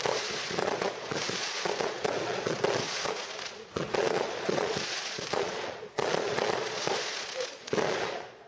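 Aerial fireworks shells bursting in quick succession, a dense stream of sharp pops and bangs with a brief lull near the end before more bursts.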